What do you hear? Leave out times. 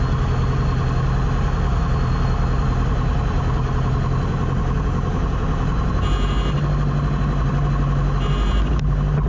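Beechcraft Musketeer's piston engine running steadily at low power through landing and the rollout, heard from inside the cockpit. A rattling camera mount makes the audio rough.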